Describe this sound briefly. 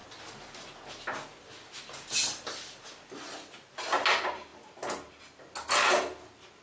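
Handling noise on a wooden workbench top: five or six separate short knocks and scrapes of wood and a clamp being moved and set.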